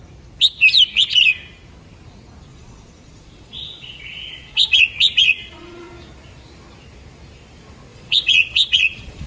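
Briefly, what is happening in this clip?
Red-whiskered bulbul singing.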